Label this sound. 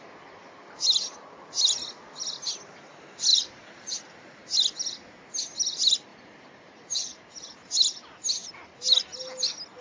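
bird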